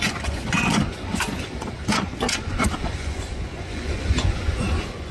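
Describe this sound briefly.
A freshly landed mullet thrashing in a fabric fishing bag.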